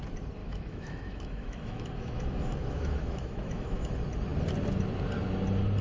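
Steady rushing noise of storm wind and rain around a chase vehicle, with its engine humming low underneath. It grows slowly louder, and the engine hum is plainer in the second half.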